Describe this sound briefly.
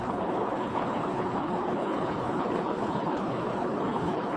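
Steady road and engine noise of a car cruising at speed, heard from inside the cabin, with a faint steady hum and a few faint ticks.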